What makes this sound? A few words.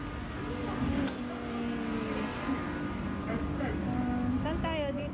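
metro train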